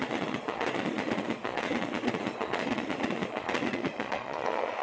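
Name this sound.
train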